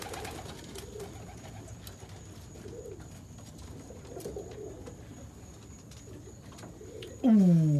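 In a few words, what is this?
pigeon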